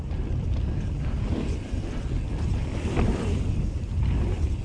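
Mountain bike riding fast down a dirt trail, heard from a camera mounted on the bike: wind buffeting the microphone over a steady rumble of the tyres on the dirt.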